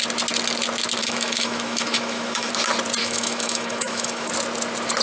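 Plastic speed cubes being scrambled by hand, first a Guanlong Square-1 and then a 3x3: an irregular run of quick sharp clicks and clacks as the layers are turned. A faint steady hum runs underneath.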